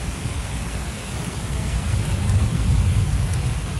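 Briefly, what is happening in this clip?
Thunderstorm: steady rain falling, with low rolls of thunder rumbling underneath.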